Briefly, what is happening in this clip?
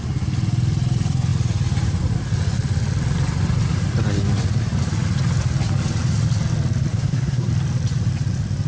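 Road traffic.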